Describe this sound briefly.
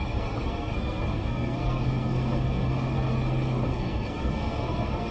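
Car driving on a wet road, heard from inside the cabin.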